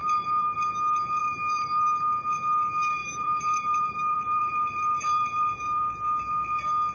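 Metal singing bowl rubbed around its rim with a wrapped wooden mallet, ringing one steady high sustained tone with fainter overtones. The tone wavers in loudness a couple of times a second as the mallet circles, with faint scrapes where the mallet grips the rim.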